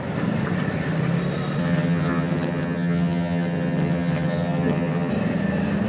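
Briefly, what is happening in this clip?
Steady street traffic noise of passing motorbikes and scooters.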